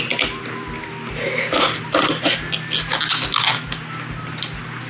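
Steel snow chain (Master Power 9060) being re-tightened by hand on a motorhome's front tyre: metal links clinking and scraping in irregular clusters, loudest about two and three seconds in.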